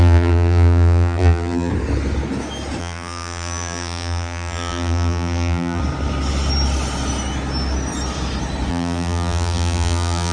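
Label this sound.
diesel engine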